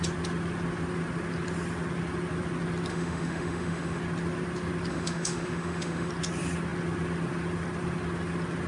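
A steady low hum, like an appliance or fan running, with a few faint clicks of small plastic fidget spinner parts being handled and pressed together, once near the start and again about five and a half to six and a half seconds in.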